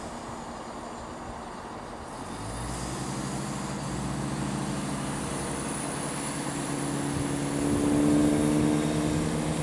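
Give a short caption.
Class 170 Turbostar diesel multiple unit.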